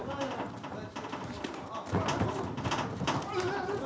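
Fighters' feet and strikes thudding and tapping on the ring canvas, many short knocks, under faint voices from ringside.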